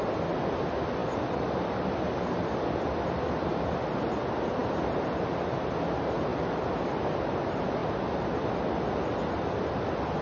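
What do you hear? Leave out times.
Steady rushing noise with an even level and no rise and fall, the masking sound bed of a subliminal affirmation track.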